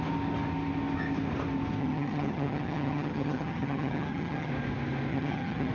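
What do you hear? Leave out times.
JR Kyushu 103 series EMU motor car running, heard from inside the car: the whine of its resistance-controlled MT55 traction motors and gearing over the rumble and clatter of the wheels on the rails. The whine's tones fall slowly in pitch.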